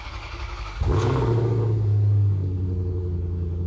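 Maserati GranSport's 4.2-litre Ferrari-built V8 being started through its exhaust: the starter cranks for about a second, then the engine catches with a flare and settles into a steady idle.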